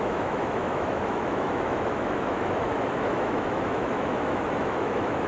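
Steady, loud rush of a waterfall, an even wash of falling water with no breaks.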